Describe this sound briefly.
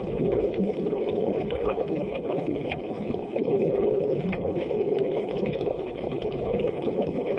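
Muffled water sloshing and gurgling around a snorkeler's camera held in the water.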